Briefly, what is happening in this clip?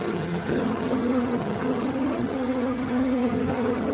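Honeybees of a strong colony, many of them flying close to the microphone during an open-hive inspection: a dense steady hum, with single bees' pitches rising and falling as they pass. The beekeeper finds these bees rather aggressive.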